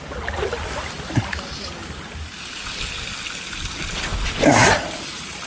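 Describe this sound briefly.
Elk Creek's water running steadily over the stream bed.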